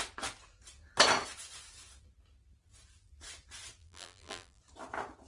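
Paper being peeled off a journal page: a string of short tearing, rasping strips, the loudest about half a second in, with a brief pause near the middle.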